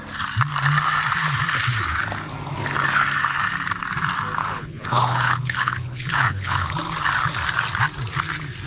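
Concrete finishing tools scraping across a wet concrete slab, in uneven strokes with short pauses, over low, wavering tones.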